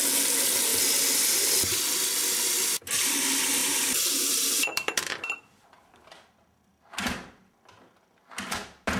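Water running from a bathroom tap into a sink basin, a loud, steady hiss for about five seconds with a brief break partway through. After it stops, a few short noises follow near the end.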